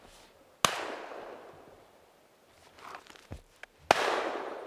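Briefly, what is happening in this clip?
Shotgun shots during a bird shoot.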